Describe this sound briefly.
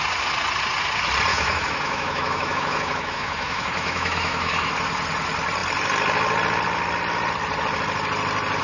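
Piper Super Cub's piston engine and propeller running in flight, heard from outside the airframe with heavy wind rush. The engine note swells and sags in pitch a few times.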